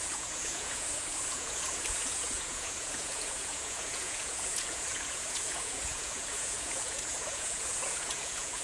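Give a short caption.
Shallow stream running over rocks: a steady rush of water. It is louder.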